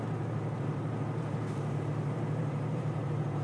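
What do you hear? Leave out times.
Steady road and engine noise of a car cruising through a highway tunnel, heard from inside the cabin.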